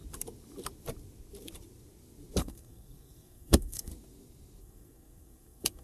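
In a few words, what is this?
gear handling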